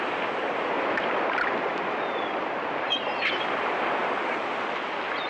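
Sea surf washing steadily as an even rush of water noise, with a few short, high chirps over it.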